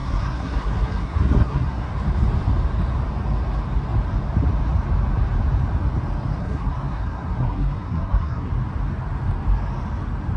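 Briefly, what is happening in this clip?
Road noise from a car being driven on a city road: a steady low rumble of tyres and engine.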